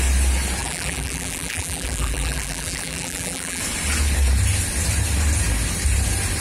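Steady outdoor background hiss with a low rumble that comes and goes, like wind buffeting the phone microphone, and a faint click about one and a half seconds in.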